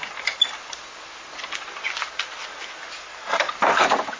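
A wooden shed door being handled: a short scraping clatter with a sharp knock about three and a half seconds in, after a few faint clicks.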